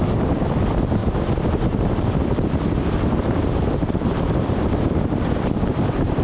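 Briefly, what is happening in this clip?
Steady rushing road and wind noise from a bus driving along, with wind buffeting the microphone.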